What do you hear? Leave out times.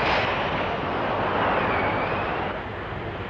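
Jet noise from a Harrier's Rolls-Royce Pegasus engine during a short landing.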